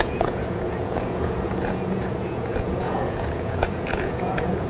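Scissors snipping through the white border of an integral instant film print, a string of faint, irregular cuts. They are cutting off the sealed edge so the print's layers can be separated.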